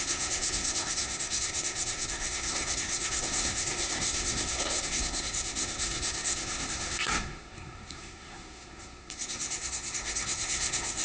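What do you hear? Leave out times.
Colour pencil shading on paper.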